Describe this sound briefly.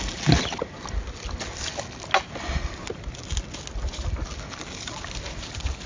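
Kunekune pigs drinking and nosing about in a shallow plastic water tub, faint.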